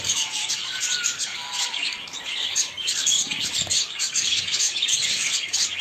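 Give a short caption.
A group of budgerigars chattering and chirping continuously, many short calls overlapping.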